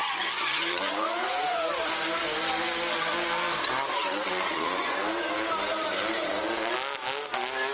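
Drift car's engine revving hard, its pitch swinging up and down again and again, with the rear tyres squealing as they spin and smoke through a slide.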